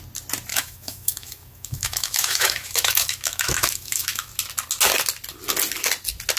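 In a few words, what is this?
card wrapper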